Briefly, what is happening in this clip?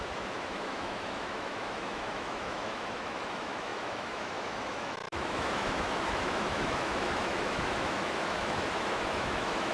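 Steady rushing of a flowing stream.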